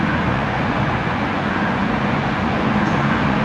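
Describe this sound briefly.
Water being poured into a pan of tamarind broth and vegetables, a steady splashing pour.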